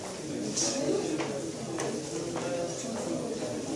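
Indistinct chatter of people talking, too unclear to make out the words.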